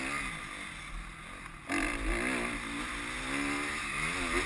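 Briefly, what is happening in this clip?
2010 Honda CRF250R's single-cylinder four-stroke engine revving up and down as the dirt bike is ridden.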